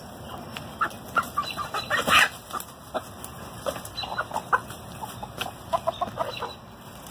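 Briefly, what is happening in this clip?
Rhode Island Red chickens clucking.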